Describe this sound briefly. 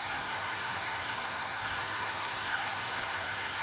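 JET bench wood lathe running steadily while sandpaper is held against a small spinning wooden handle, together with the steady rush of the dust extraction at the lathe, over a low motor hum.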